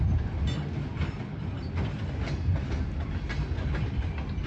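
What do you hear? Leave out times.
Freight train of open-top gondola cars rolling past: a steady low rumble with irregular clanks and clicks of steel wheels over the rail joints.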